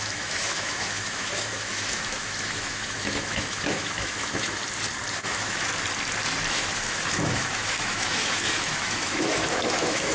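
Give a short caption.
Food sizzling in a pan on the stove: a steady crackling hiss.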